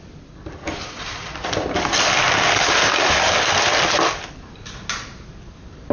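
Paper shopping bag and its wrapping rustling and crinkling for a few seconds as something is pulled out, loudest in the middle, then a short click. Near the end a glass perfume bottle is set down on a wooden table with a single knock.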